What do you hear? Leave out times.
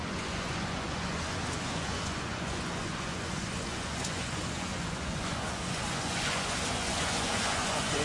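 Rainy-night traffic on wet road, a steady rumble and tyre hiss.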